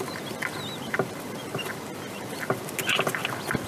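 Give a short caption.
Quail chicks hatching: faint scattered taps and scratches as they break through the shell, with a few soft peeps.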